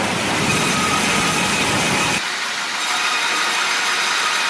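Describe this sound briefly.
Automatic sawmill multi-saw line running as a log is fed through its band and circular saws on a chain conveyor: a steady, hissing machine noise that swells louder a few times.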